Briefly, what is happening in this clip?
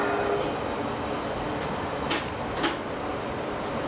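A 2001 LG-Otis geared traction elevator machine makes a trip.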